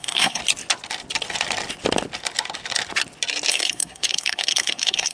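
Irregular sharp clicks and rattles of hand tools and plastic parts being worked in an engine bay.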